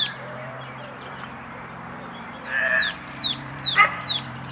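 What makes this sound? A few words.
bird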